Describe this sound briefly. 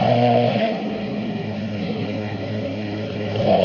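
Backpack leaf blower engine running steadily at high throttle.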